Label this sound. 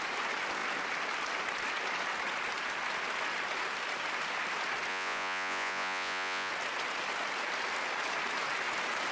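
audience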